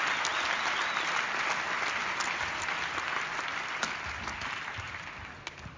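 Large arena crowd applauding a point in a badminton match, dying away over the last couple of seconds, with a few sharp taps of racket on shuttlecock coming through near the end as play resumes.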